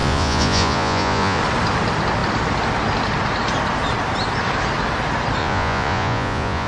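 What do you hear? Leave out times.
Steady city traffic noise with a low engine hum, with a few faint, short bird chirps now and then.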